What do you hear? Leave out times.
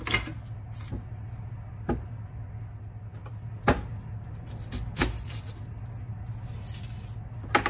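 Dry onion skin crackling and tearing as an onion is peeled by hand, with scattered sharp clicks and taps. A steady low hum runs underneath.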